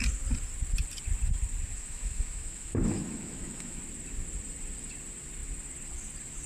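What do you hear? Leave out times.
Steady high-pitched drone of insects.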